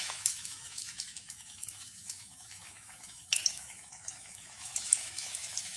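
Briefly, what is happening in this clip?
Potato cutlets shallow-frying in hot oil.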